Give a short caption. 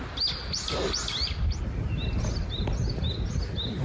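A small bird chirping.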